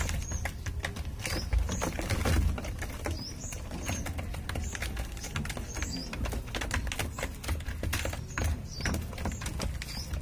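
Pigeons pecking grain from a plastic trough feeder: rapid, irregular clicking taps of beaks striking the grain and plastic. A short high chirp recurs every second or two.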